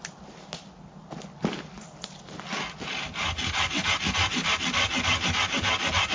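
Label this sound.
hand saw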